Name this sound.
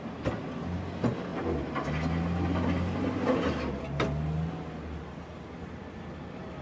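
skid steer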